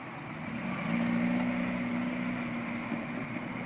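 Street traffic: a car driving over the crossing, its steady engine hum swelling in the middle and easing off toward the end.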